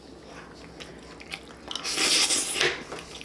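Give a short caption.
Close-up eating sounds as two people chew fried rice and spicy stir-fried chicken (dakgalbi). Wooden spoons click and scrape against a metal pan and bowls.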